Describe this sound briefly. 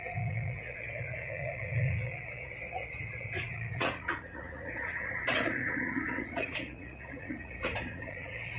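Small fishing trawler's engine running with a steady low hum and a high whine.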